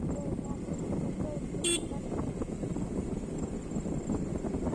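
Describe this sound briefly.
Steady wind and road noise from a vehicle moving along a wet road.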